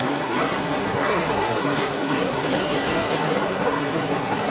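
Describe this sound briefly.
Steady outdoor background noise from a high-rise balcony, an even rushing wash with a low rumble, like distant city traffic and wind.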